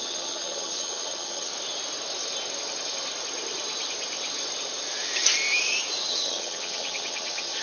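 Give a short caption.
Steady high-pitched chorus of insects.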